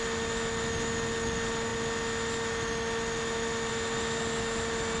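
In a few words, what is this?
RC airplane motor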